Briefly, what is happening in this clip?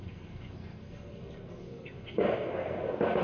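Four distant bangs, each with a long echoing tail.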